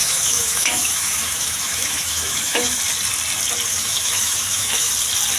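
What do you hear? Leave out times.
Chicken pieces sizzling in hot oil on a flat griddle, a steady hiss.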